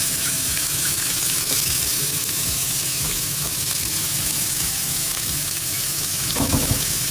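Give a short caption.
Chicken thigh pieces sizzling steadily in a hot nonstick frying pan, frying in their own fat with no added oil. A couple of light clicks come from chopsticks against the pan as pieces are set in and moved.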